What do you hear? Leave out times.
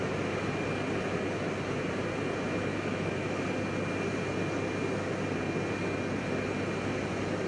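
Parked military cargo aircraft with its turbine machinery running: a steady high whine over a constant low hum and rush.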